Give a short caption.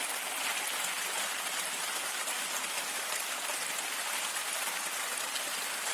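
Small woodland brook trickling and splashing over a little drop between stones: a steady rush of running water.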